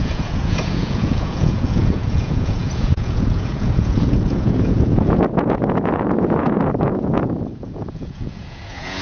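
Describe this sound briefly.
Wind noise on a bicycle-mounted camera's microphone while riding along an asphalt cycle path, mixed with tyre and road rumble.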